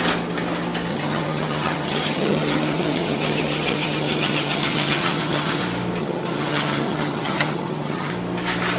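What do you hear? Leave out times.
A steady mechanical whir with a low hum, like a small motor or fan running, with a few light knocks over it.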